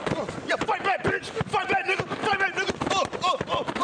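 Padded boxing-glove punches landing as repeated dull thumps, many in quick succession, under laughter and other voices.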